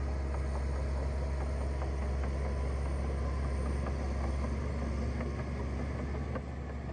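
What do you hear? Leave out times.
Heavy diesel engine running steadily under load.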